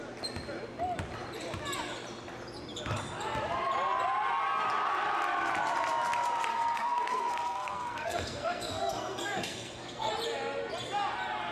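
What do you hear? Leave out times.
Live basketball game sounds in a gym: a ball bouncing on the hardwood court as it is dribbled.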